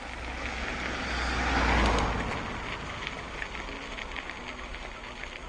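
Wind rushing over the microphone of a bike-mounted camera, with tyre noise on a gravel path, as a mountain bike is ridden. The rush swells to its loudest about one and a half seconds in, then settles back to a steady level.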